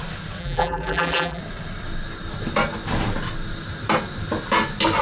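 Kitchen clatter from a drawer and cutlery, then a metal fork knocking and scraping against an air fryer basket: a run of separate sharp clinks and knocks.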